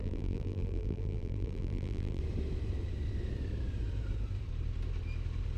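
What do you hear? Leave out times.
Motorcycle engine running under a heavy rush of wind on the microphone while riding.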